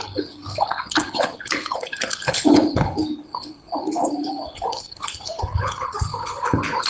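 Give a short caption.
Close-miked eating: wet chewing and mouth noises, with many small sharp clicks scattered through.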